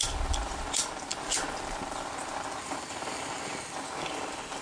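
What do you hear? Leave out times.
Cigarette lighter being flicked to light a match.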